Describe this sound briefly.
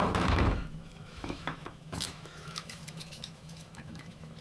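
Scattered knocks and clinks of split firewood and kindling being put into a steel wood stove, with a few stretches of rustling.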